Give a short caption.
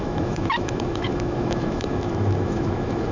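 Dry straw and grass burning, with irregular sharp crackles and pops over a faint steady rush of the flames.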